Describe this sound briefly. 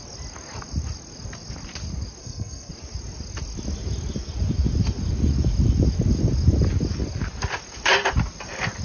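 Crickets and other insects chirring steadily throughout.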